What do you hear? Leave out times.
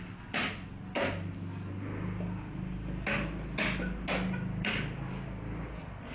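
Hand knocking down on the seat of a metal-legged stool during assembly.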